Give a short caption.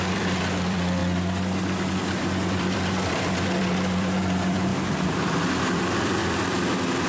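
Diesel engine of a Kubota DC-70 rice combine harvester running steadily at working speed.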